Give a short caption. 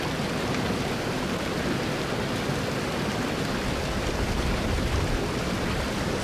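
Rushing water of small mountain waterfalls and a stream, a steady hiss of falling and running water.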